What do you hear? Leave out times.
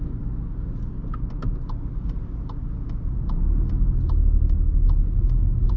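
Cabin sound of a 2019 Volkswagen Polo with its 1.0-litre three-cylinder petrol engine, driving along with steady engine and road rumble.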